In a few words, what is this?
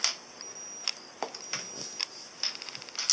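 cat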